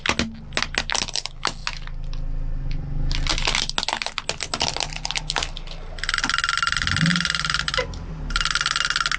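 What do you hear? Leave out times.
A car tyre rolling over plastic toys on concrete and crushing them: a string of sharp cracks and crunches of breaking plastic.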